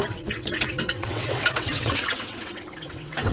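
Water sloshing and trickling inside a front-load washing machine, with a faint steady hum and several short knocks.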